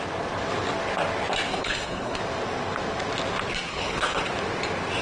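Pizza cutter wheel cutting a paratha on a steel plate: irregular sharp clicks and taps of the metal wheel against the plate, with a short scraping rub near the end.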